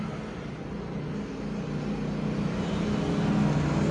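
A low, steady engine hum that grows gradually louder over the last three seconds, like a motor vehicle drawing near.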